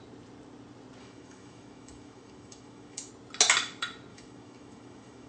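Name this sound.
spoon and glass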